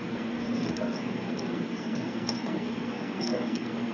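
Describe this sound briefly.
A cat playing with a fishing-rod toy: a few short, light clicks from the toy and the cat's pouncing, over a steady low hum.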